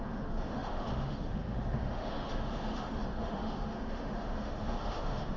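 Steady road and engine noise of a car driving slowly, heard from inside the cabin: an even rumble and hiss with no sharp events.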